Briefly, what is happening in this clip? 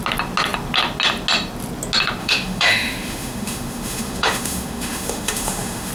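Wooden spatula scraping and tapping minced water chestnut out of a glass dish into a stainless steel bowl of ground pork, in irregular clicks and soft scrapes.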